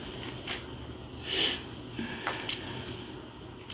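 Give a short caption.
Scratchy rustling and scattered small clicks of matted locs being picked apart with a comb.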